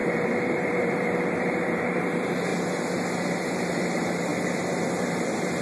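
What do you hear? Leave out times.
Kaeser BS 60 50 HP rotary screw air compressor running steadily: an even, constant machine drone with a thin whine.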